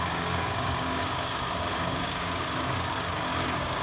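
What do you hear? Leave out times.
Small electric drum concrete mixer running with a steady hum.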